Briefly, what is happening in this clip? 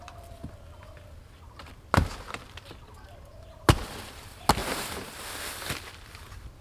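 A sickle chopping through the thick stalk of a banana bunch.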